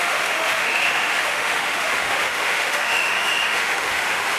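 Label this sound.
audience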